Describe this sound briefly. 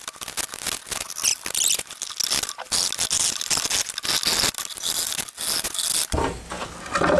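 Blue painter's tape being peeled off the back of a Baltic birch plywood sign.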